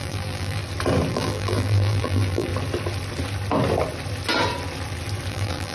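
Onions and tomatoes frying with powdered spices in a kadai, a steady sizzle, with a metal spatula clicking against the pan a few times: sharply about a second in and twice more near the four-second mark.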